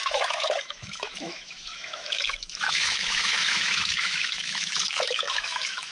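Water trickling, with a few light clicks and knocks; it becomes steadier and louder about two and a half seconds in.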